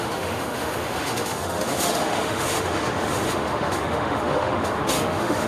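A steady low rumble of a vehicle engine running.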